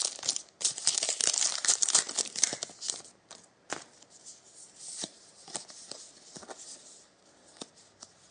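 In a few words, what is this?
card pack wrapper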